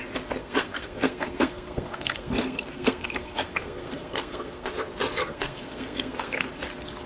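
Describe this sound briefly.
Close-miked eating of Buldak spicy stir-fried noodles rolled in kimchi: wet chewing and mouth smacks repeating throughout.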